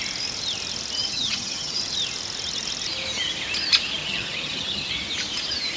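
Outdoor woodland ambience: many small birds chirping over a steady high trill that stops about two and a half seconds in. A single sharp click comes about three and a half seconds in.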